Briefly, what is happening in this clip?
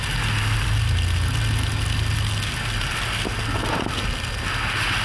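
Ford Explorer's engine running low as the SUV pulls slowly up a snowy hill, its rumble fading as it moves away.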